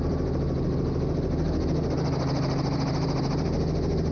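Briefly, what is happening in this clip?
Robinson R44 helicopter running, heard from inside the cockpit: a loud, steady drone of its flat-six piston engine and rotor.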